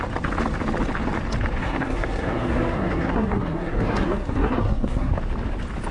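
Mountain bike riding down a dirt trail, heard through a GoPro action camera's microphone: a heavy wind rumble with the rattle and clicks of the bike and tyres over the ground. The noise eases off near the end.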